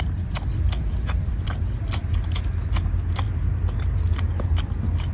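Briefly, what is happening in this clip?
Knife cutting and prying through a roasted pig leg's crisp skin and meat.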